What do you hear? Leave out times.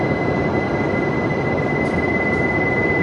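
An E7/W7 series Shinkansen standing at the platform: a steady, loud rushing hum.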